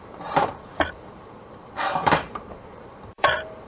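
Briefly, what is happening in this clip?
Kitchen things being handled at a griddle: a plastic tub, a plate and plastic spatulas being set down and picked up, giving a string of separate light knocks and clatters.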